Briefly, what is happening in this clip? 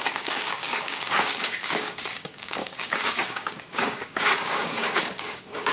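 Clear plastic packaging bags crinkling and rustling as they are slid out of a cardboard kit box, with scattered light clicks and taps of handling.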